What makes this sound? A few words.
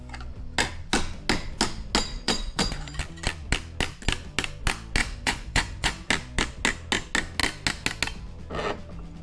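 metalworking tools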